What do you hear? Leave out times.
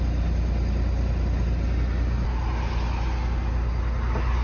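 Converted fire truck's engine running, a steady low drone with road and wind noise over it.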